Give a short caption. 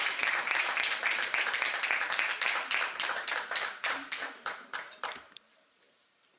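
Audience applauding.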